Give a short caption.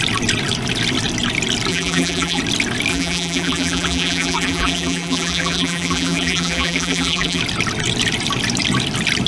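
Small three-tier garden fountain: water trickling and splashing steadily from its tiers into the basin.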